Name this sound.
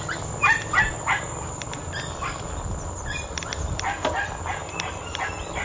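dog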